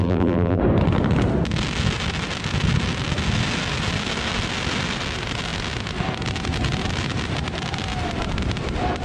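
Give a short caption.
Fireworks going off all around.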